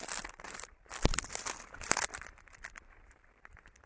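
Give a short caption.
Irregular crackling and rustling in short bursts.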